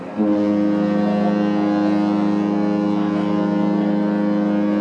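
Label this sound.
ship horn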